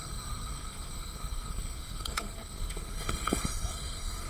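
A steady high insect buzz with low wind rumble, broken by two sharp clicks just after two seconds in and a few lighter ticks about a second later.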